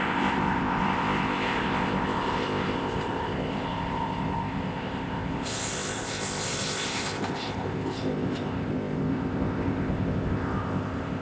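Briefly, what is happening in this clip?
Regional train, a DB class 147 electric locomotive with red double-deck coaches, running over a brick railway viaduct. It makes a steady rolling rumble.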